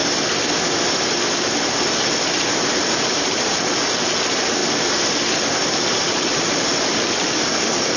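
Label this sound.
belt sander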